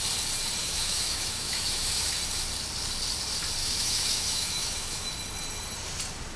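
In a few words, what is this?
sparkler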